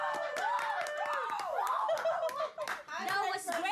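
A small group of people clapping by hand, with voices calling out over the claps. A held sung or called note runs through the first second and a half.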